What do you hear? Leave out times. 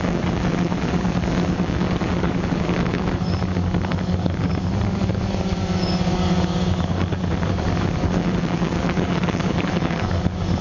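DJI Phantom 2 quadcopter's electric motors and propellers humming steadily in flight, heard from its onboard camera.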